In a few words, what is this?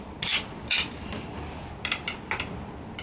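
router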